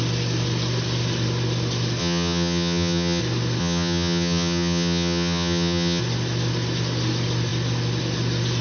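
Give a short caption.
Bathroom faucet running into the sink, with a steady low hum underneath that does not change.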